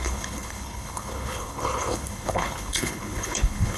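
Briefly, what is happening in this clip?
Close-miked mouth sounds of eating: soft chewing with small wet clicks and smacks.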